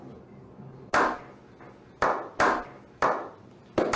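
A slow clap: single hand claps about a second apart, each with a short echo, coming closer together near the end as more people join in.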